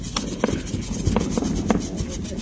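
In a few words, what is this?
firework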